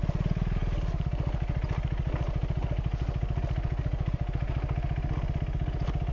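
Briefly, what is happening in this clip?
KTM 390 Adventure's single-cylinder engine running under way.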